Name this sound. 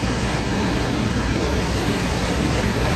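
stream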